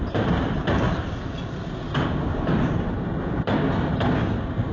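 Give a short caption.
Intercity passenger train coaches passing close by at speed. Their wheels clatter over the rail joints in a steady, repeating rhythm of sharp clicks over a constant rushing rumble.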